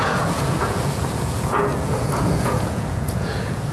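Hinged sheet-metal front cover of a New Holland Roll-Belt 450 round baler being lifted open by hand. A short rubbing rush comes first, then a single short knock a little under two seconds in, with a few faint taps after it.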